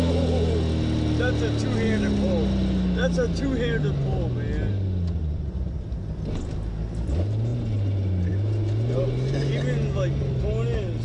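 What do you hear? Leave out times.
Turbocharged 2JZ-GTE inline-six in a 1996 Lexus SC300 pulling hard under full throttle, heard from inside the cabin. The engine note climbs steeply, breaks at a gear change with a short burst of rushing noise, and climbs again.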